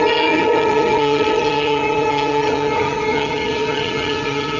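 Train horn sounding one long, steady blast of several notes at once, slowly fading toward the end.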